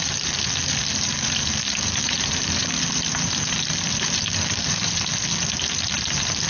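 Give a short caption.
Boga fish fillet frying in oil in a stainless-steel mess-kit pan: a steady sizzle with many small crackles and pops.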